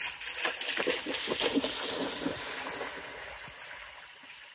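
Water splashing and sloshing as a dog swims and paddles, busiest in the first three seconds and then dying down.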